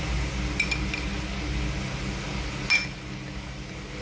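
A metal spoon clinks twice against an aluminium kadai, about a second in and again near three seconds in, each a short ringing clink, over a faint steady hiss.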